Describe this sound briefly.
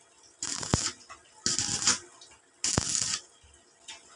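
Stick welder arcing on the metal stove frame in short bursts.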